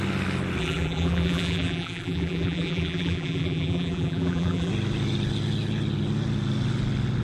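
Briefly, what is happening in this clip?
John Deere 4240's turbocharged six-cylinder diesel working hard under the load of a four-furrow plough.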